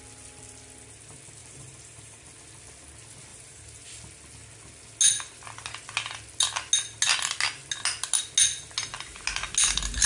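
A steel spoon clinking quickly and repeatedly against a small glass bowl as it stirs a cornflour slurry. The clinking starts a little past halfway with one sharp strike.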